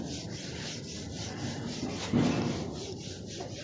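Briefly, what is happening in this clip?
A foam Scotch-Brite scouring pad scrubbed by hand back and forth over the wet glass of a solar panel.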